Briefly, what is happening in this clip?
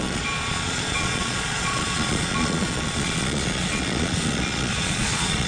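Norfolk & Western 4-8-0 No. 475 steam locomotive standing still under steam.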